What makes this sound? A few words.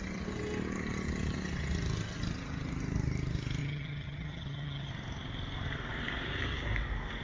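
road traffic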